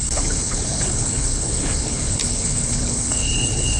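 Insects droning steadily at a high pitch over a low, even background hush. A single sharp click comes about halfway through, and a faint thin whistle joins near the end.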